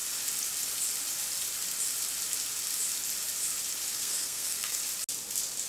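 Masala-coated fish pieces shallow-frying in oil on a flat pan: a steady crackling sizzle. It briefly cuts out near the end.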